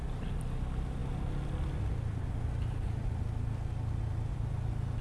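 Motorcycle running steadily at cruising speed, its low engine drone mixed with wind and road rumble.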